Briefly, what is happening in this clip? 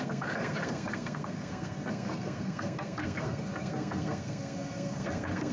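Kobelco excavator's diesel engine running steadily.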